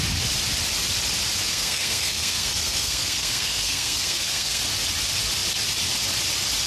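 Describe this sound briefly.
Heavy rain falling steadily in a thunderstorm.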